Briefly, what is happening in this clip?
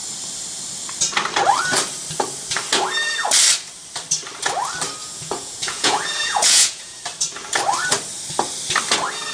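A 2006 Sharp Packaging MAX IP automatic bagger with built-in printer. First there is a steady machine hum with a few faint beeps from its touchscreen.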